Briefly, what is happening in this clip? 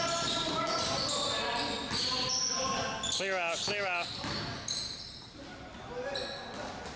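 Basketball game in a gym: a ball bouncing on the hardwood court among players' indistinct voices, echoing in the large hall.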